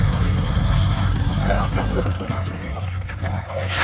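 A vehicle engine idling with a steady low hum, under the scattered voices of a crowd; the hum thins out a little past halfway.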